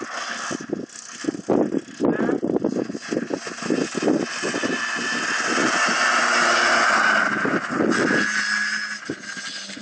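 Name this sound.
quad bike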